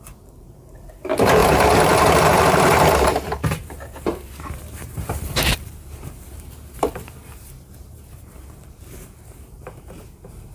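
Electric sewing machine stitching in one fast run of about two seconds, starting about half a second in. Afterwards, quieter rustling of cloth and a couple of sharp clicks as the fabric is repositioned.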